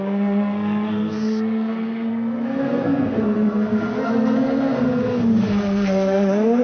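Race car engine revving hard, holding a steady note and then falling and rising in pitch as it slows and accelerates again. A short sharp noise comes near the end.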